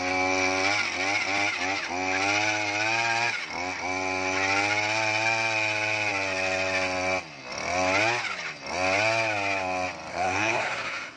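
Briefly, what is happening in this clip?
Zongshen G45 petrol earth auger's two-stroke engine running hard as the auger bores into the soil.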